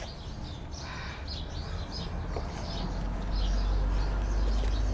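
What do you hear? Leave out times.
Small birds chirping over and over, with a steady low rumble beneath and a few sharp clicks.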